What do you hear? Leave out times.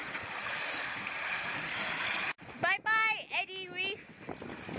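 Wind and water rushing past a sailboat under way at sea.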